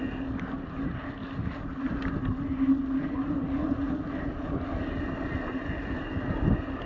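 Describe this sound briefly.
Mountain bike ridden over a muddy dirt trail, heard from a chest-mounted action camera: wind noise on the microphone and the tyres rolling through mud, with frequent knocks and rattles from the bike over bumps and a steady low hum underneath.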